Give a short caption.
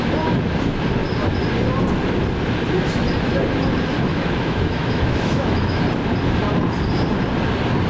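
Electric train running at speed, heard from inside the carriage: a steady rumble of wheels on rails with a faint steady high tone over it.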